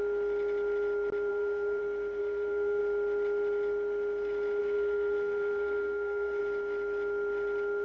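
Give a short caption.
A steady audio tone of about 400 Hz, with fainter overtones, comes from the Yaesu FT-101 receiver's speaker. It is the radio receiving a signal generator's test signal on 28 MHz during front-end alignment, while the TC15 trimmer is peaked for maximum.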